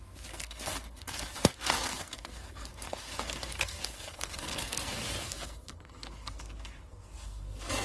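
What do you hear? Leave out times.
Bubble wrap crinkling and crackling as it is handled and pulled from around a potted cactus.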